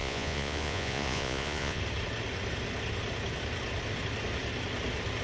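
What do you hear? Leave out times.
Diesel semi-truck engine running steadily at idle, a constant low rumble.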